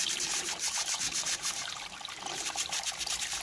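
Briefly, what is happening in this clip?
A small brush scrubbing dirt off a raw quartz crystal in rapid back-and-forth strokes, bristles rasping on the rock.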